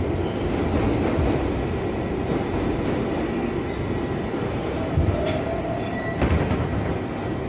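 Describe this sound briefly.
R142A subway car running on the 4 line, heard from inside the car: a steady rumble of wheels on rail.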